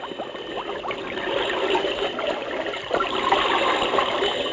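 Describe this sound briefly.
A diver's exhaled air bubbles bubbling underwater, heard through the camera's underwater housing.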